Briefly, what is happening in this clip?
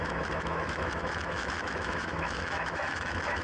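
Classic Mini's A-series four-cylinder engine running under racing load, heard from inside the stripped cabin, its pitch shifting as the revs rise and fall. A dense wash of tyre and loose-surface noise with many small clicks and rattles runs over it.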